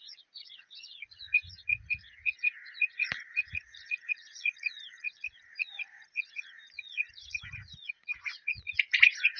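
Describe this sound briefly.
Quail calling: a fast run of short, evenly spaced high chirps.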